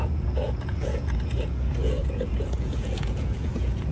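Dog gnawing and tearing at the fibrous husk of a whole coconut, in a string of short bites a few tenths of a second apart, over a steady low rumble.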